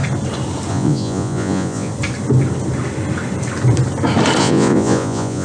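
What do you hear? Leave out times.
Cardboard snack box being handled on a table.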